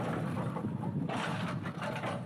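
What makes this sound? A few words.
hydraulic breaker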